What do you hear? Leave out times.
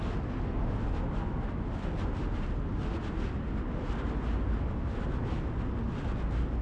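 City street ambience: steady traffic noise with a low rumble, without a single vehicle standing out.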